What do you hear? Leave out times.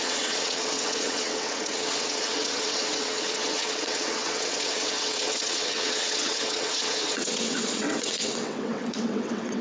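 Beaten egg sizzling in a hot, oiled rectangular tamagoyaki pan.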